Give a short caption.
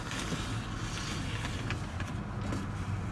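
Black plastic sheeting rustling and crinkling as it is smoothed and pressed with tape onto a truck's inner door panel.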